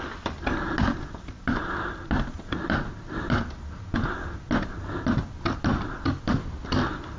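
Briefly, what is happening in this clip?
Putty knife tooling glazing putty along a window sash's muntins: a string of irregular light clicks and scrapes.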